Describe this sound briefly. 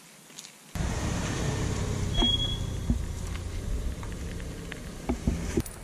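Keys jangling on a key ring as the ignition key of an off-road motorcycle is handled, with clicks from the fuel tap and switch being worked.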